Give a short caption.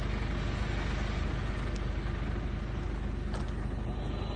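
Steady rumble of a motor vehicle running, with a heavy low end. It slowly gets quieter.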